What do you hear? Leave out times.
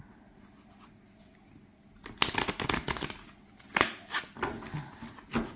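A deck of thin oracle cards being riffle-shuffled.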